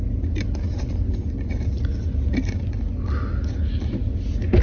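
Steady low rumble inside a car's cabin, with a few faint clicks and a single thump just before the end.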